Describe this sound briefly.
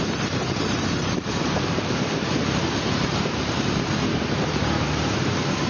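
Wind rushing over the microphone of a moving motorcycle, with the engine running steadily underneath.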